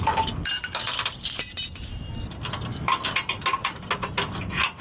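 Steel trailer safety chain clinking and jangling as it is pulled across and hooked onto the tow hitch: a run of sharp metallic clinks, some ringing on briefly.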